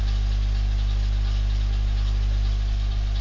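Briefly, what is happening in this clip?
Steady low electrical mains hum with faint hiss, picked up in the recording between stretches of speech.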